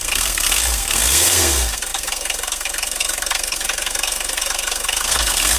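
Engine running and revved twice, rising and falling back, about a second in and again near the end.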